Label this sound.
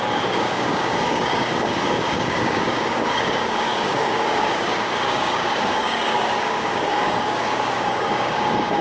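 engine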